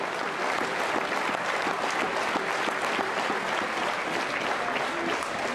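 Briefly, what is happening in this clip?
Arena crowd applauding.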